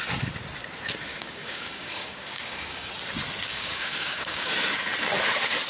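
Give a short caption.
Traxxas E-Revo Brushless Edition RC truck's electric motor whining up and down with the throttle, its tyres hissing through wet slush.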